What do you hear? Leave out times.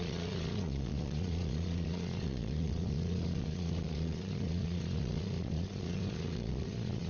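Boat engine running steadily under way: a constant low drone with an even rushing hiss above it.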